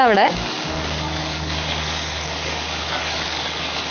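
Garden hose spraying water onto leafy plants: a faint, steady hiss. A woman's voice, singing a phrase, ends about half a second in.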